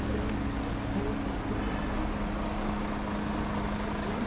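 A large truck's diesel engine idling alongside, a steady low hum, over an even hiss of rain and wet street traffic.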